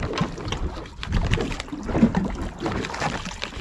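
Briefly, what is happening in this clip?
Knife cutting a half-frozen salmon on a bait board: irregular taps and scrapes, the fish still a bit frozen and hard to fillet.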